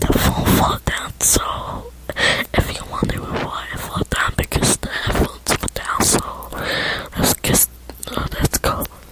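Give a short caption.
A girl whispering close into a wired earphone's microphone, broken up by frequent sharp clicks.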